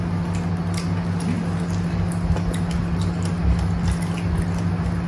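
Young macaques eating mashed food by hand from bamboo trays: faint soft squishes and scattered small clicks of fingers and mouths in the food, over a steady low hum.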